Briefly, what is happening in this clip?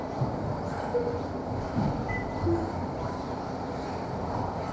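Several electric radio-controlled race cars running on an indoor carpet track: a steady whirring drone of motors and tyres with scattered clicks and knocks, and a few short high whines.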